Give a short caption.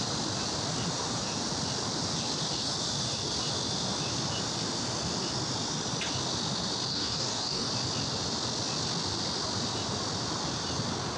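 A steady chorus of summer insects.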